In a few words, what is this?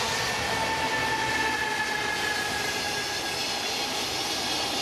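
freight train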